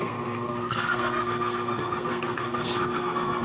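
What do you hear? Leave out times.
Juice poured from a carton into a glass mug.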